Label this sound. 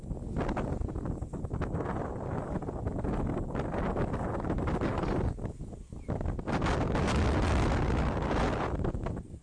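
wind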